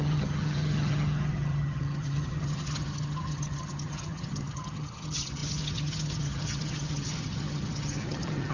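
Beaten egg ladled into a pan of hot frying oil, sizzling and crackling; the crackle gets denser from about five seconds in as the egg hits the oil. A steady low hum runs underneath.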